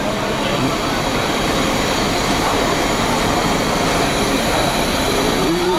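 Large tour coach standing with its engine running, a steady, even drone and rush.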